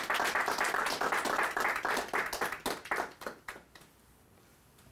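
Audience applauding, a dense run of handclaps that thins out and dies away about four seconds in.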